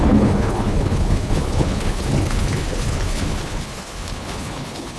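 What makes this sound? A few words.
thunderstorm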